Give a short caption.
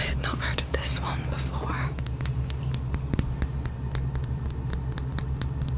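Fingernails tapping and clicking on a small glass dropper bottle close to the microphone.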